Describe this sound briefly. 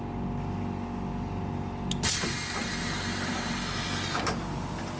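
Textile roll packing machine running, its electric motors humming steadily.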